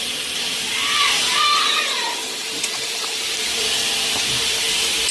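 Flour fritters frying in hot oil in a pot, a steady sizzle, with a few light clicks of metal tongs turning them.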